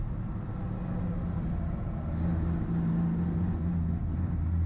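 Diesel engine of a racing semi-truck running hard on the track, heard from inside its cab: a steady low drone, with a second, higher engine note coming in about two seconds in.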